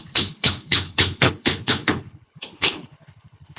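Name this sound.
pliers tapping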